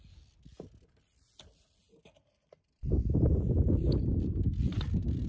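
BMX bike ridden close to the microphone, its rear driver clicking in a rapid ratchet as it coasts. Light scattered clicks come first, then a loud, rough rattle of tyres and ratchet starts suddenly about three seconds in.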